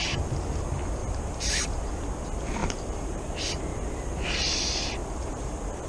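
Fly line being stripped in by hand through the rod guides, in four short hissing swishes, the last one longer, over a steady low rumble.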